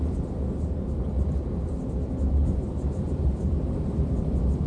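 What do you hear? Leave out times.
Steady low rumble of a running vehicle, with a faint steady hum over it.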